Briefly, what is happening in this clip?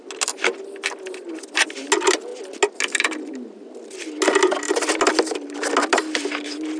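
Intermittent light metallic clicks and clinks of hand tools and small parts being worked at the steering linkage joints under a VW T2 bus.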